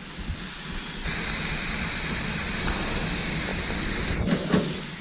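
Rainbow runner fillets sizzling as they fry in oil in a pan, a steady hiss. The sizzle jumps louder a little over a second in and drops back suddenly near the end.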